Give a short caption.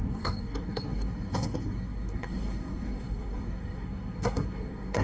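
Aluminium cylinder of a Honda CR85R two-stroke engine being slid down over the piston and the crankcase studs: a few light metal clicks and taps.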